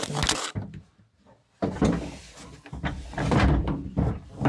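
Large black plastic DECKED platform panel being set into a pickup bed: a sharp knock just after the start, a short pause, then a sudden thud about two seconds in followed by uneven knocking and scraping of plastic against the truck bed and the first platform section.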